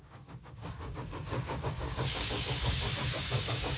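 Steam engine chuffing with hiss, in a rapid even beat, fading in from silence and growing louder over the first two seconds, then running steadily.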